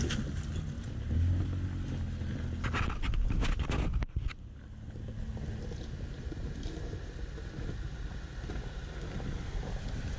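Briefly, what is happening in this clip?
Pickup trucks crawling slowly over a rocky, gravelly trail, engines running at low speed with tyres crunching and grinding on stones.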